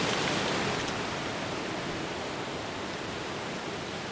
Gusts of wind in the ruins of the castle of Emblève in Aywaille, Belgium. It's winter, it's raining and some dead trees are creaking in the background.